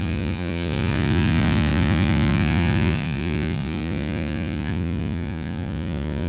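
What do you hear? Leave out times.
Small youth ATV engine revving up and down over and over as it turns circles in the mud.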